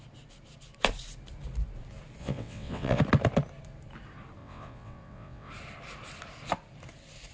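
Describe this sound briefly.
Cardboard phone box being opened by hand: a knife nicks through the seal sticker.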